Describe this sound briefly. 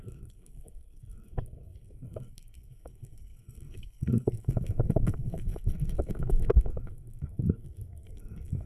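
Underwater recording of a freediver swimming up toward the surface: a low rumble and slosh of water moving past the camera housing.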